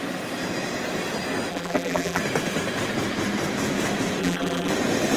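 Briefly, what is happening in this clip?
Freight cars of a mixed freight train rolling past close by, wheels clicking over the rail joints.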